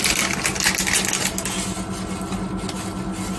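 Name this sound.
seed packet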